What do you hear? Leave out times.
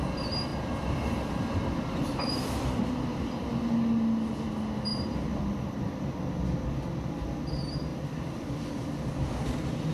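Sheffield Supertram tram heard from inside the car while running on street track: a steady rumble of wheels on rail with a low motor whine that shifts in pitch as the speed changes.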